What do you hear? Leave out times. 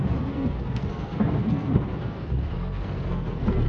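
Heavy rain falling on a car's windshield and body during a thunderstorm, heard from inside the car, over a steady low rumble.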